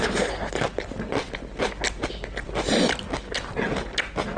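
Close-miked chewing and crunching of chicken biryani, a quick irregular run of wet clicks and crunches, with fingers picking rice off a wooden board.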